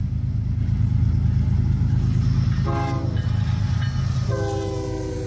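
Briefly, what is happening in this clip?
GE ES40DC freight locomotive approaching and passing, its diesel prime mover running loud with a deep steady rumble.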